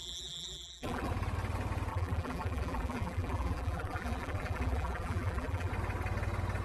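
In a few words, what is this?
engine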